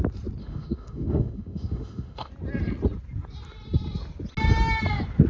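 Goats bleating: a clear, high bleat near the end, with a fainter one about a second before it, over low rumbling noise.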